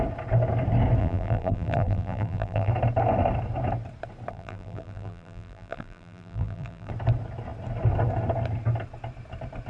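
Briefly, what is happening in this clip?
Muffled underwater noise heard through a waterproof camera housing on a crab trap.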